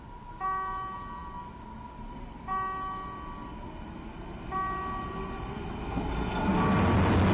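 Level-crossing warning bell striking about every two seconds, each ringing strike dying away. Near the end the noise of a Berlin S-Bahn class 481 electric train rises loud as it runs onto the crossing.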